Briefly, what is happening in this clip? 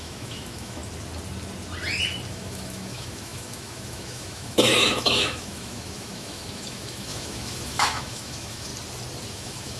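Oil sizzling steadily under chicken pocket rolls shallow-frying in a nonstick frying pan. It is broken by a few sharp knocks and clatters as more rolls are set into the pan.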